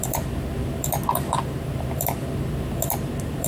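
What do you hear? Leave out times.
Computer mouse clicking: about a dozen faint, short clicks at irregular intervals, as lines are picked and the view is zoomed, over a low room hum.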